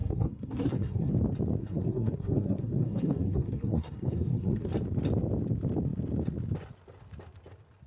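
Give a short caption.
Wind buffeting the microphone with knocks and rattles during a motorcycle ride down a narrow, bumpy dirt footpath.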